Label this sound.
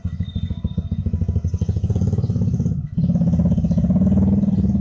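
motorcycle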